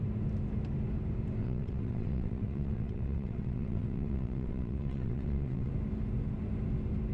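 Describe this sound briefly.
Cabin noise inside a Boeing 747-400 taxiing: a steady low rumble with a constant hum from the engines at low thrust, no spool-up.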